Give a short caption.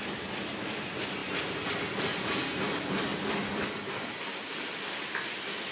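A freight train's cars rolling past close by: steel wheels clattering over the rail joints in a steady run, with some high wheel squeal.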